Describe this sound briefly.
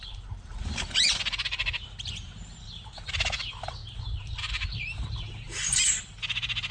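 Songbirds calling: many short high chirps, mixed with several harsh, rasping chatter rattles.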